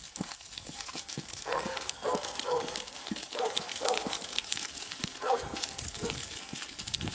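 Sheep hooves clicking on wet asphalt as the flock walks. A dog gives a series of short barks between about one and a half and six seconds in.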